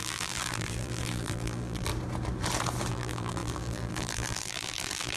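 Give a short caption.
A clear plastic packaging sleeve and the thin kraft-paper bags inside it crinkling as hands open the sleeve and slide the bags out, in irregular bursts with sharp crackles and quiet pauses between.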